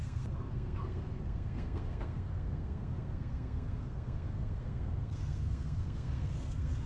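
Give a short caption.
Heavy cleaver chopping roast pork on a round wooden chopping block.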